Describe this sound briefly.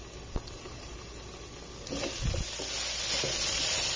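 Two light clicks.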